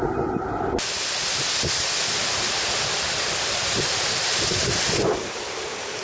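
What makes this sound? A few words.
underwater noise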